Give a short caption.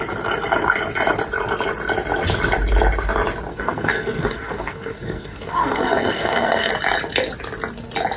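Freshly boiled water poured in a thin stream from an electric kettle's spout into a narrow-necked bag.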